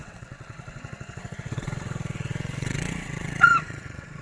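Small motorcycle-type engine running with a steady rapid putter. About three and a half seconds in comes a single short, loud honk that bends in pitch.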